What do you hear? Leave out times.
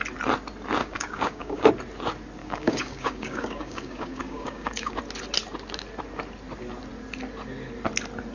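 Close-up crunching and chewing of a Thai pork-sausage salad with crisp lettuce leaves: irregular crisp bites and chews.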